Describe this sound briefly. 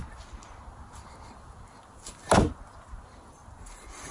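An axe-headed Thor's hammer (a throwing hawk) chopping into wood on a stump chopping block. A light tap.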